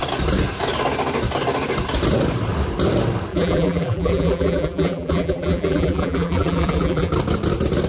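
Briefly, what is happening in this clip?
Steve Morris 540-cubic-inch twin-turbo big-block V8 catching on its first start and running unevenly through short open pipes off the turbos.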